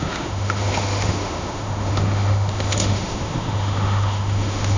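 Soup boiling in a large cauldron: faint watery bubbling as a ladle stirs through the broth, with a light click about two and a half seconds in and a low steady hum underneath.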